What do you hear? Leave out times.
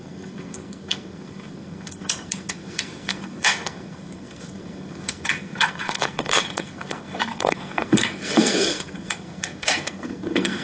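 Handling noise: scattered light clicks and knocks.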